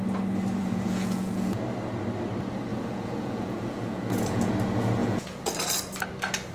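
A steady low hum that stops about three-quarters of the way through. Then a bunch of keys on a ring jingles and clinks as they are picked up out of a bowl.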